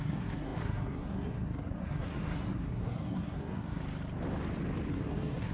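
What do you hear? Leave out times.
Honda 2.3 HP four-stroke outboard motor running at a steady pitch, pushing a kayak through choppy sea.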